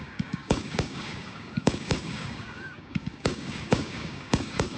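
Aerial fireworks shells bursting close overhead: about nine sharp bangs, often in pairs a fraction of a second apart.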